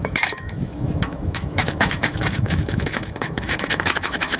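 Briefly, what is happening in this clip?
A wire brush scrubbed across rusty wrought iron in two quick strokes.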